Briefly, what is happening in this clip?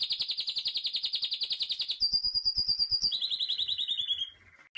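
Domestic canaries singing: long, rapid trills and rolls mixed with sweeping chirps, in several phrases broken by short pauses.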